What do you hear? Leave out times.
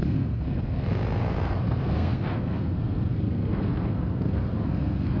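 Yamaha Raptor 700 sport ATV's single-cylinder engine running while riding a dirt trail.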